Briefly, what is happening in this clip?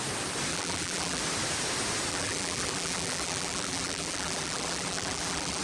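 Wind blowing through the forest canopy, rustling the leaves in a steady hiss.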